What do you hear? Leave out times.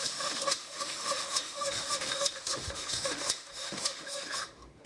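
Wire whisk beating a thin milk mixture in a stainless steel saucepan, the wires clicking rapidly against the pan.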